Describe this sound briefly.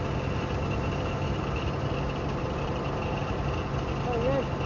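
Engine of a vintage open touring car running steadily as the car drives along, a constant low hum.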